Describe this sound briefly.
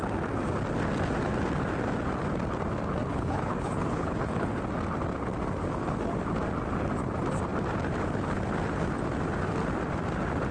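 Steady rush of wind buffeting a phone's microphone on a moving motorcycle, mixed with road and engine noise.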